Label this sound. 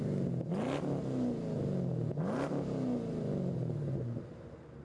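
car exhaust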